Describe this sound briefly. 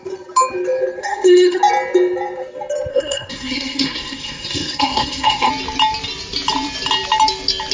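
Many sheep bells clanking and jangling unevenly at several pitches as a flock of sheep walks along a rocky path.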